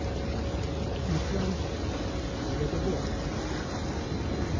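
A vehicle's engine running steadily as it moves through floodwater, with water sloshing and faint voices in the background.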